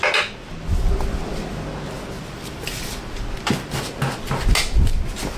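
A wrench clinking and knocking against a dirt bike's rear axle and chain adjusters as it is worked: a few sharp metallic clicks, one just after the start and a cluster near the end, with dull thumps between them.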